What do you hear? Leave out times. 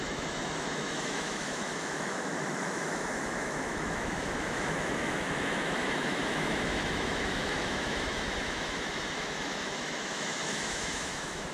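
Ocean surf breaking and washing up a sand beach.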